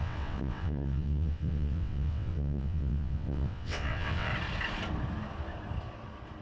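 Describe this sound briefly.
Ford F-700 rollback truck's engine being started after sitting unused: it cranks and catches, dips briefly.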